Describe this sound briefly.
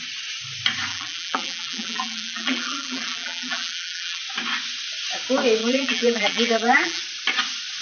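Shredded cabbage and chopped beans sizzling in hot oil in a kadhai, with a steady hiss.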